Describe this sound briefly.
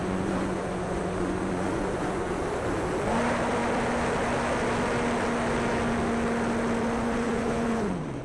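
Engine and propeller of a Su-26 aerobatic model plane heard from on board, running at a steady pitch that changes with the throttle.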